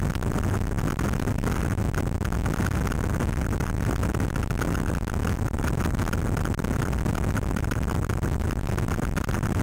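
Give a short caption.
Steady wind rush over a motorcycle-mounted microphone at road speed, with motorcycle engines running underneath it.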